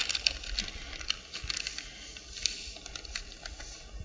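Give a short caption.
Plastic sack of Postcrete crinkling as the dry post mix is tipped out and pours with a gritty patter around a concrete base block.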